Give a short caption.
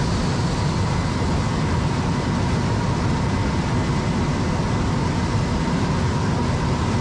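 Case IH 8250 combine harvester and a Case IH Magnum tractor pulling a grain cart running at work in a corn field: a steady, loud machinery drone of engines and threshing, with a faint steady whine.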